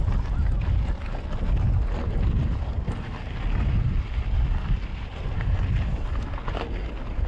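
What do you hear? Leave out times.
Mountain bike rolling over a rocky gravel fire road: a steady rumble of tyres on loose stones, with wind buffeting the microphone and occasional sharp clicks from the bike jolting over rocks.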